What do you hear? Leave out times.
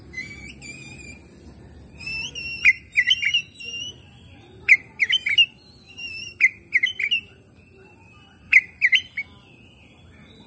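Oriental magpie-robin (kacer) singing.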